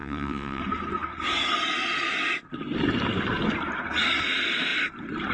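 A diver breathing underwater through a regulator fed by a surface compressor hose. There are two hissing inhales, about a second in and again around three and a half seconds in, each followed by a rush of exhaled bubbles.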